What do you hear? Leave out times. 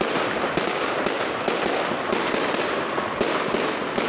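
Fireworks display.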